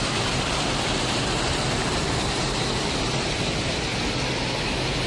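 Steady rush of water pouring over a low stepped weir and churning white into the pool below.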